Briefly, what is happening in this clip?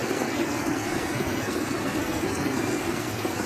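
Flash flood of muddy water rushing past in a broad torrent: a loud, steady rush of water noise that holds without a break.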